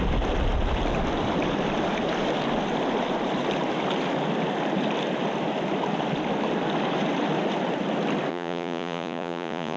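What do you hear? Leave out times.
Shallow river riffle rushing steadily over rocks.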